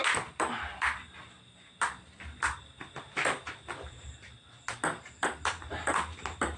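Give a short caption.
A table tennis rally: the ball clicks sharply off the paddles and a makeshift wooden table top in quick, irregular succession.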